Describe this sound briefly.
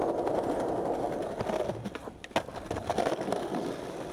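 Skateboard wheels rolling over paving with a steady rumble, broken by several sharp clacks of the board.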